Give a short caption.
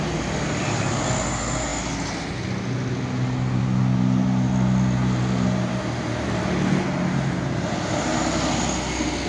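Mixed road traffic passing close by one vehicle after another: a light box truck, cars and motorcycles, their engines and tyre noise swelling and fading as each goes past.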